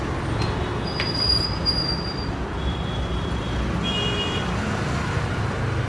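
Steady road-traffic rumble, with a few short, thin high-pitched squeals over it.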